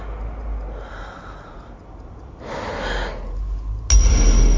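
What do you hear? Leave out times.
A woman breathing heavily.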